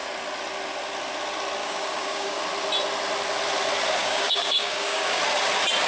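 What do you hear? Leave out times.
Isuzu Elf light box truck driving toward and past.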